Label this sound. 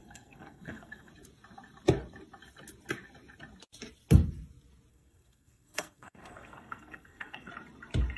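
knock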